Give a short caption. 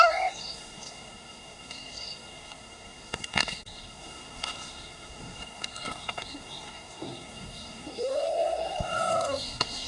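Cat meowing.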